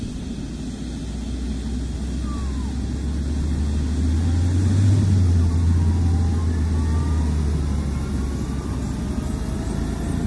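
AgustaWestland helicopter's turbine engines starting up on the helipad: a whine rising slowly in pitch over a deep steady hum, getting steadily louder.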